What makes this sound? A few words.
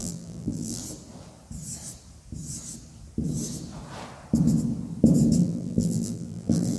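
whiteboard marker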